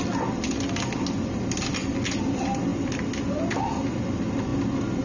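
Scattered sharp clicks and clatter of kitchen items being handled over a steady low rumble.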